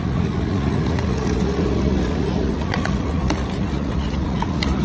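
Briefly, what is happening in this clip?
Plastic candy wrappers crinkling and rustling, with scattered clicks and taps, as small wrapped gummy packets are handled and taken out of a cardboard box.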